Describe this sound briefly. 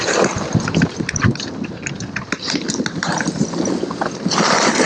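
Mountain bike riding fast down a dirt singletrack: tyres rolling over dirt and roots.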